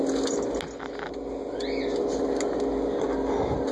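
Close handling noise from a handheld camera while a kitten is petted: rustling and small clicks over a steady low hum, with a sharp click about a second in and a short high squeak near two seconds.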